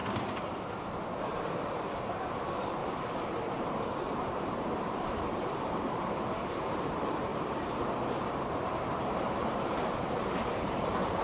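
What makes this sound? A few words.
escalator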